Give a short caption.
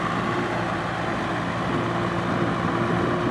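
Kubota M6040SU tractor's diesel engine running steadily under load as it pulls a rotary tiller through wet paddy mud.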